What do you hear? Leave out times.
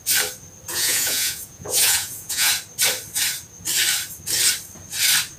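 Wooden spatula stirring sesame seeds as they dry-roast in a nonstick frying pan.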